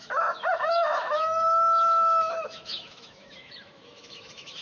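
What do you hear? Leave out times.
Small birds chirping throughout.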